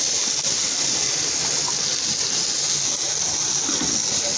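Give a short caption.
Chicken pieces sizzling on a gas grill.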